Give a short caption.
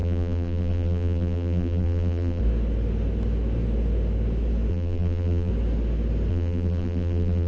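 Avro Anson's twin Armstrong Siddeley Cheetah radial piston engines running in flight: a steady, even drone with no change in pitch.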